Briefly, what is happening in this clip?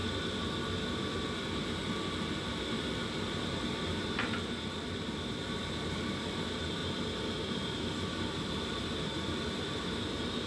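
Steady mechanical whir of a fan or motor, with two sharp clicks.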